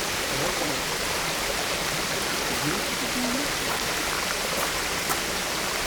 waterfall, Shugakuin Imperial Villa, Kjoto - water flux
garden sonority, voices
Kyōto-shi, Kyōto-fu, Japan, 1 November 2014